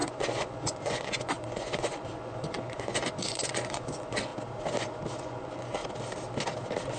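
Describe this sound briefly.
Plastic and silicone fidget toys handled and dropped into a fabric zip bag: rustling with scattered light clicks and knocks.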